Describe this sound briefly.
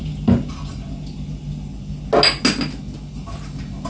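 Dishes and cutlery being handled.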